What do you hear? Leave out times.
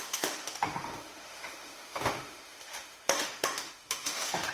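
Metal spatula scraping and clinking against a non-stick frying pan as clams are stir-fried in tamarind sauce, with a light sizzle.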